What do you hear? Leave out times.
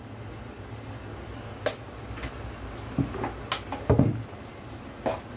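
Metal spatula and spoon clinking and scraping against a stainless-steel wok while a seafood dish in sauce is stirred, in scattered separate clanks with quieter stretches between.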